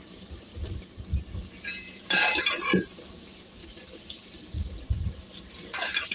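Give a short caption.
Metal ladle stirring a simmering potato-and-meat curry in an aluminium cooking pot, scraping and clinking against the pot's sides.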